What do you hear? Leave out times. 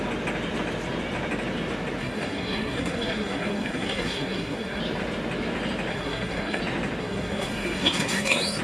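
Cabin noise inside a Scania articulated bus.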